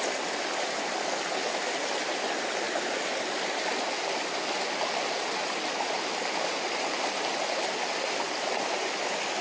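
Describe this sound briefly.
Shallow rocky stream running over boulders and small rapids: a steady wash of flowing water.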